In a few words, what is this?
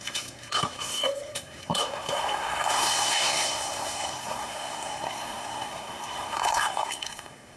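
cooking sounds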